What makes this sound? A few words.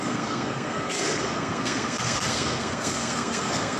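punching bag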